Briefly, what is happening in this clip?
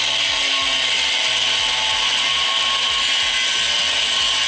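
Angle grinder cutting into the steel of an excavator's dozer blade, the spinning disc biting into the metal with a steady, unbroken shriek over the motor's whine.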